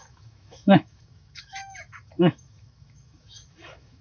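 Baby monkey giving two short, high cries about a second and a half apart.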